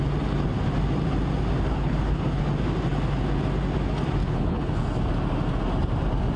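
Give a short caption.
Road and engine noise inside a pickup truck's cab at highway speed, towing a loaded trailer: a steady drone of tyres and engine with a low hum.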